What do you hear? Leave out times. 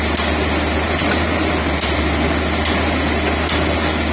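Komatsu hydraulic excavator's diesel engine running with a steady low drone while it loads sand into a dump truck.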